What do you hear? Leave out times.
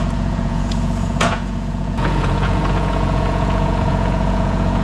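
Kubota mini excavator's diesel engine running steadily at working revs while it moves and handles pine logs, with occasional sharp knocks.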